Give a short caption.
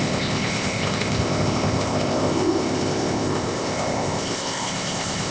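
Morgan 3 Wheeler's air-cooled S&S V-twin engine running on the move.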